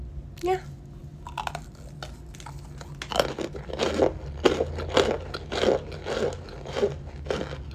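A person biting and chewing a chunk of cornstarch, crunching about three times a second from about three seconds in.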